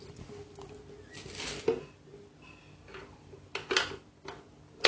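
Short clicks and scrapes of a screwdriver working the screws in the plastic base of a Philips juicer mixer grinder, with the casing knocking in the hands as it is turned; the sharpest clicks come about two, four and five seconds in.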